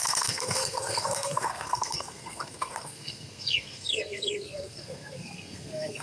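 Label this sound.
rustling straw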